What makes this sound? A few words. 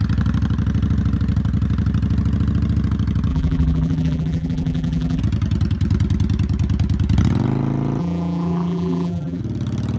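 motorcycle engine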